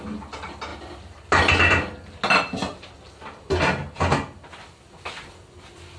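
Cookware clatter: a wooden spoon knocking in a steel pot of stewing green beans, the spoon set down on a ceramic bowl, and the glass lid set back on the pot. A series of separate knocks and clinks, the loudest and most ringing about one and a half seconds in.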